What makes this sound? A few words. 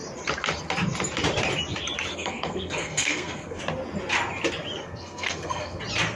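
bird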